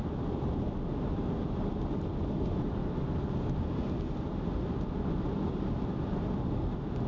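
Steady low rumble of tyre and road noise inside a car cruising at expressway speed.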